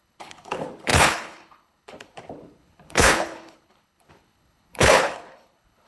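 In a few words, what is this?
nail gun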